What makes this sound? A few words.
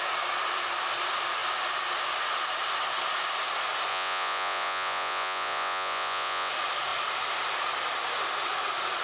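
jet engine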